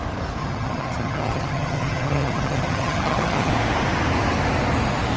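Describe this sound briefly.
Street traffic noise from a road.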